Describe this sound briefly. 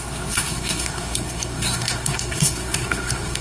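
Plastic parts of an iGear UFO transforming toy figure being worked by hand: scraping and rustling, with several separate sharp clicks as joints and panels snap into place.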